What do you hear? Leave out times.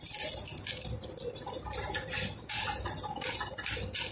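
Crushed cornflakes crackling and rustling under the fingers as a chicken ball, dipped in beaten egg, is pressed and rolled in them on a paper plate, in quick irregular bursts.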